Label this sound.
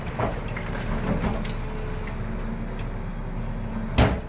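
excavator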